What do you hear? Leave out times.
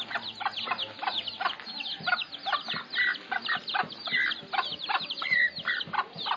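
Chickens calling.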